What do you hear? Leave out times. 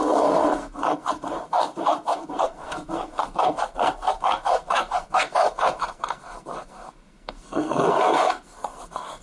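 Wooden stylus scratching the black coating off a scratch-art page in rapid, continuous back-and-forth strokes.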